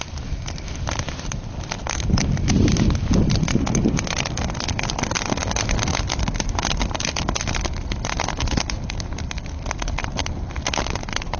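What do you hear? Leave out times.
Dry field grass burning, crackling and popping with many sharp snaps over a low rush of flame.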